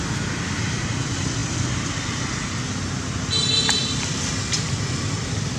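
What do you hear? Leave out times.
Steady low rumble of nearby road traffic.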